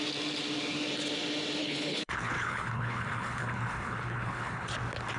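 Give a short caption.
Scattered small clicks and knocks of food preparation: a knife cutting sausage against a metal boil basket and pot, and garlic cloves handled on a wooden table. A steady low hum runs underneath.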